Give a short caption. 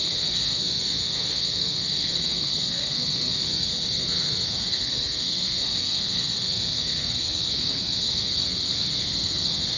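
Steady evening chorus of insects, an even, unbroken high-pitched trill, with a few faint chirps below it.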